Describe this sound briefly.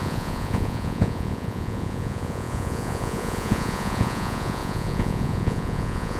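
A passenger multiple-unit train running slowly past close by: a steady low engine hum with rolling noise and a few sharp clicks from the wheels, the hiss swelling as the carriages go by.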